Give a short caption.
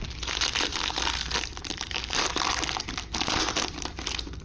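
Foil wrapper of a Topps baseball card retail pack crinkling and tearing as it is ripped open by hand.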